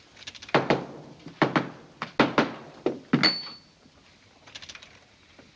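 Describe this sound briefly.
Hand printing press being worked to pull a proof from set type.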